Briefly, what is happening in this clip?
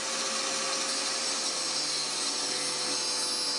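Electric angle grinder fitted with a toothed cutting disc running steadily with a high whine as it mills a spiral groove into a slowly turning wooden blank on a lathe.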